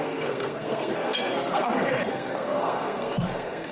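Room sound of a gathering in a large hall with faint voices in the background. A single light clink rings briefly about a third of the way in, and a soft low thump comes near the end.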